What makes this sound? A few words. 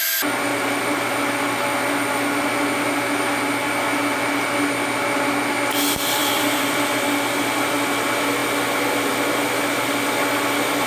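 TIG welder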